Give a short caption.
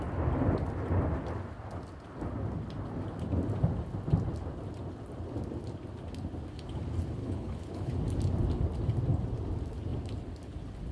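Thunder rumbling over steady rain.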